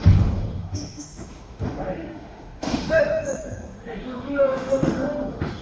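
A futsal ball being kicked and bouncing on a tiled sports court, several separate thuds, with players' shouts ringing in a large indoor hall.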